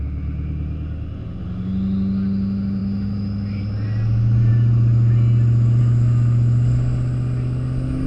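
Diesel pickup truck engine running and building revs. A turbocharger whistle climbs steadily in pitch, and about four seconds in the engine note steps up and gets louder.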